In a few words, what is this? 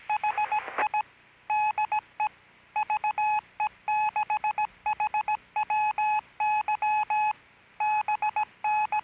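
radio repeater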